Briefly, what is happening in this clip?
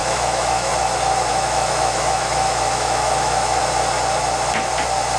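Film projector running.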